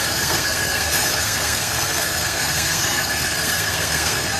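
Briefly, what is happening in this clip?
Stir-fry vegetables sizzling and bubbling in a stainless steel saucepan.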